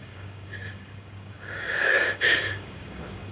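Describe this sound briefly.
Woman crying: a string of short, uneven sobbing breaths and sniffles.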